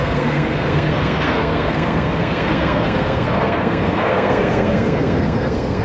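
Boeing 737-800 jet engines running at takeoff thrust as the airliner lifts off and climbs away: a loud, steady rush of jet noise.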